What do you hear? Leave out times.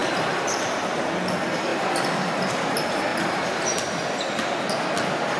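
Several basketballs bouncing irregularly on a hardwood court during a team's warm-up, with brief high sneaker squeaks, over the steady chatter of a crowd in a large hall.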